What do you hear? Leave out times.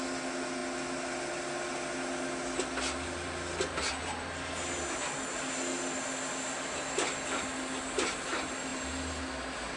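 Citizen K16 sliding-headstock CNC automatic lathe running through a machining cycle.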